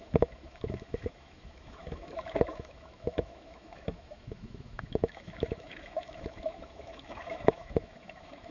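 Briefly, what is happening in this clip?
Muffled sound of a camera's waterproof housing under the sea beside a boat hull.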